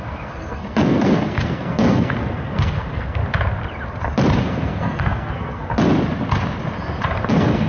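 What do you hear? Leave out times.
Aerial fireworks shells bursting overhead in quick succession.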